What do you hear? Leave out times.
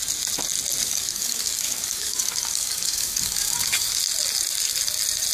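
Salmon fillet sizzling and crackling in hot oil on a black griddle pan heated by a parabolic solar cooker.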